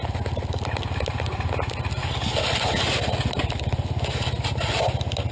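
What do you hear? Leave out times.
Off-road motorcycle engine idling steadily close by, with scattered scrapes and knocks over it.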